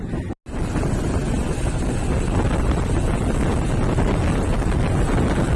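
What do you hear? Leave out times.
Wind buffeting the microphone on a moving motorcycle, with the engine running underneath.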